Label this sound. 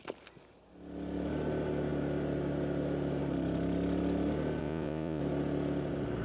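excavator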